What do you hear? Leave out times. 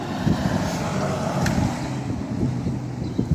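A car drives past close by.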